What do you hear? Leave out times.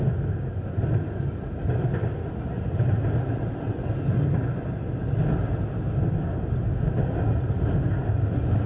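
Double-stack intermodal well cars of a CSX freight train rolling past, a steady rumble of steel wheels on the rails.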